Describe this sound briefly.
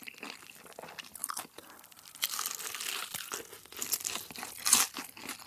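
Crispy Kyochon Honey Combo fried chicken, dipped in tteokbokki sauce, being bitten and chewed close to the microphone.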